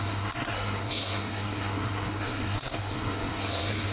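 Two pairs of faint, quick clicks from a laptop's pointer button, about two seconds apart, as folders are opened in a file-browse dialog, over a steady low hum.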